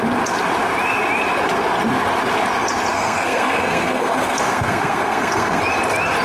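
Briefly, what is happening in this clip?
Steady rush of running river water heard from a canoe.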